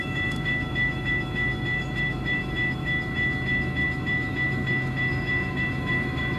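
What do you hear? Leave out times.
Railroad grade-crossing bell ringing in a steady pulse over the low rumble of an approaching freight train.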